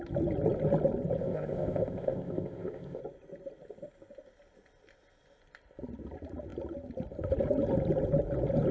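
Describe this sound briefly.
A scuba diver breathing underwater, heard from the diver's own camera.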